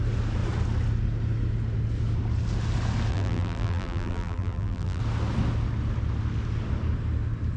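Waves washing onto a sandy shore, swelling twice, with wind buffeting the microphone and a steady low hum underneath; a single short click near the end.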